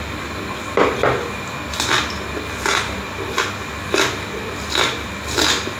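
Close-up chewing and mouth smacks as food is eaten by hand, a short wet smack roughly every second. Two sharp clicks about half a second in are the loudest sounds.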